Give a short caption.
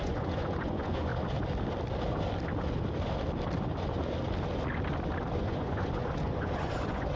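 Steady, loud wind noise buffeting the microphone, heaviest in the low end.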